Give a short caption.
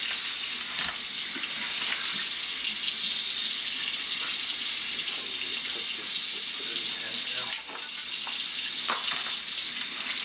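Kitchen faucet running steadily into a sink, the stream splashing over crab pieces as they are rinsed by hand, with occasional brief clicks from the shell being handled.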